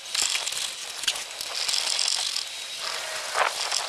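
Hand chisel cutting and paring a groove in a wooden board: short scraping strokes of the blade against the wood with a few sharp clicks, the loudest about a second in.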